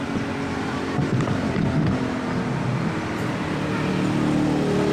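A motor engine running with a steady hum of low tones that grows louder toward the end, with a few light knocks between one and two seconds in.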